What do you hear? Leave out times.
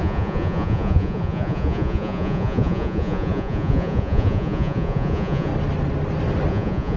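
Walt Disney World monorail running, heard from inside the car: a steady low rumble and hum, with faint voices over it.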